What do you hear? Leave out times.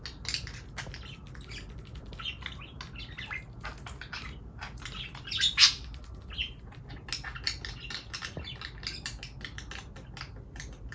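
Two budgerigars chattering to each other in a continuous run of quick chirps and warbles.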